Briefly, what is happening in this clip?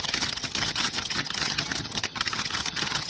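Ground fountain fireworks spraying sparks, giving a dense, continuous crackling that keeps up at a steady level.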